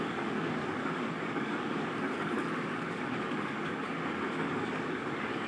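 Steady background noise without distinct events.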